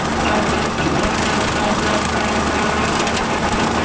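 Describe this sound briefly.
Bush Hog Model 305 rotary cutter mowing behind a running tractor: its spinning blades chop dry leaves and sticks with a dense, continuous crackling clatter over the steady sound of the tractor engine.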